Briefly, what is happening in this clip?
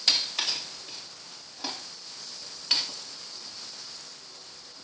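Sliced onions sizzling in hot coconut oil in a clay pot (chatti), stirred with a metal spoon that clicks and scrapes against the pot at irregular moments. The sizzle is loudest as the onions go in and gradually dies down.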